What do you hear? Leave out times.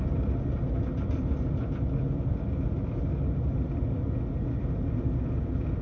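Jet airliner cabin noise while taxiing: a steady low rumble from the engines at taxi power and the aircraft rolling along the taxiway.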